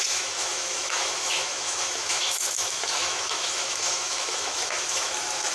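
Handling noise of unboxing a phone: paper leaflets and a plastic-sleeved phone being shuffled and set down on a stone counter, giving scattered light clicks and taps over a steady hiss.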